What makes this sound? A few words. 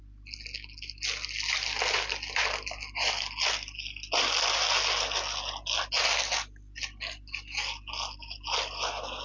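packaging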